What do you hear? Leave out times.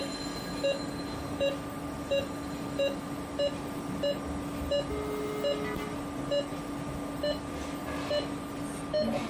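Patient monitor beeping in time with the heartbeat.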